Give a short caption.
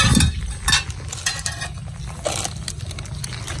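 Puppies eating from stainless steel food trays: chewing and lapping.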